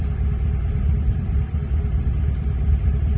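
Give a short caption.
A steady low rumble that stays even throughout, with no sharp cracks or claps.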